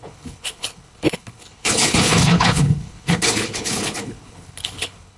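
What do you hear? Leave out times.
Scattered small clicks and scrapes of metal parts and hand tools being handled while copper wire is stripped from a scrap motor part.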